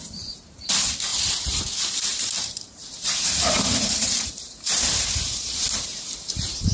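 Machete chopping and slashing through weeds, with rustling of stems and leaves and a few sharp ticks of the blade striking, in short stretches broken by abrupt gaps.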